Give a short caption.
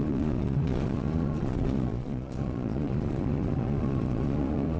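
Mitsubishi Fuso Aero Midi MK bus's 6M61 inline-six diesel running under way, heard from inside the cabin.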